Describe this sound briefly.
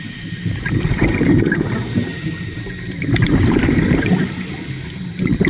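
Scuba breathing heard underwater.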